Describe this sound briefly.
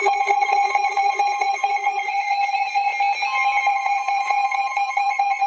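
Several NOAA weather alert radios going off at once, their alert beeps pulsing rapidly at different pitches and overlapping.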